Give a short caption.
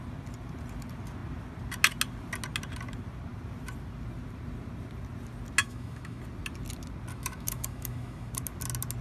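Scattered, irregular metallic clicks and ratchet ticks of a screwdriver and socket ratchet working the rocker-arm adjusting nuts on a Briggs & Stratton 140cc overhead-valve engine, loosening and retightening them to set the valves.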